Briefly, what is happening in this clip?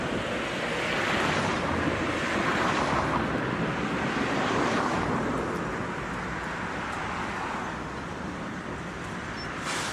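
Road traffic noise, cars passing one after another in swells, with a tram at the stop.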